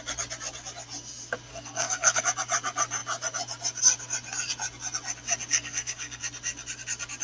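Wax crayon rubbing and scratching on a paper plate in quick, repeated back-and-forth strokes as it is coloured in, louder for a stretch in the middle and fading near the end.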